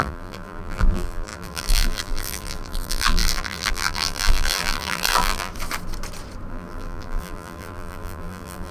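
A 2013 Upper Deck Goodwin Champions trading-card pack's wrapper being torn open and crinkled by hand: a dense run of crackling in the middle few seconds. Scattered clicks from cards being handled come before and after.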